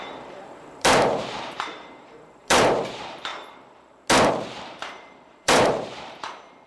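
A .223 Remington AR-15 varmint rifle fired four times at a steady pace, about one shot every second and a half. Each report fades slowly and is followed about three-quarters of a second later by a fainter sharp sound.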